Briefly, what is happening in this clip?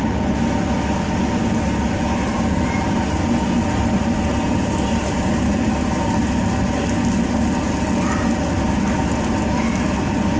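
Steady kitchen background hum.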